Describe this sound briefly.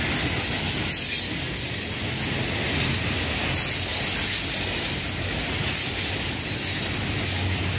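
Florida East Coast Railway freight cars (loaded hoppers and gondolas) rolling past at speed: a loud steady rumble of steel wheels on rail with continual clatter and clacks.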